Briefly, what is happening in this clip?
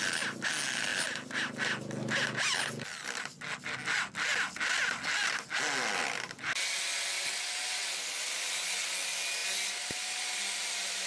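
Electric drill boring through a cleaver's handle scales, running in short stop-and-start bursts.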